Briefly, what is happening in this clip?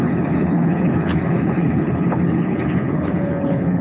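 A car driving, heard from inside the cabin: a steady hum of engine and road noise, with a few faint clicks.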